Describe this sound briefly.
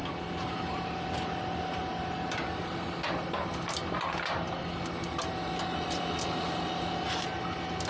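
Scattered metallic clicks, taps and clinks of hand tools and screws being handled, over a steady machine hum.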